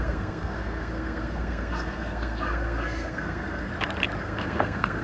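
Outdoor ambience: a steady low rumble with scattered short, faint high chirps and clicks.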